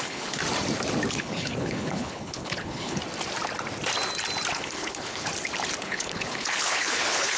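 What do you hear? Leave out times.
Sea water splashing and lapping against a kayak's hull.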